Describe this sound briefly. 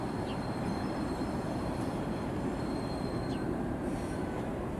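Vintage IRT Lo-V subway train running over elevated steel track on a curve, a steady loud rumble of wheels on rails.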